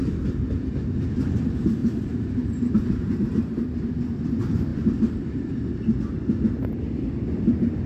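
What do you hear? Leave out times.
Freight train of container and tank-container wagons behind a DB Cargo Class 185 electric locomotive, approaching and running past.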